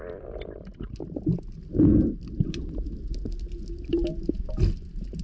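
Underwater sound picked up by a diver's camera in its housing: a steady low rumble with scattered clicks and three heavy thumps, the loudest about one and a half seconds in and near the end, and a brief low hum partway through.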